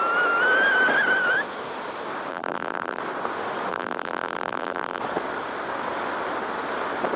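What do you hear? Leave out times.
Wind rushing and buffeting on a microphone held outside the window of a moving car, with crackling gusts and road noise.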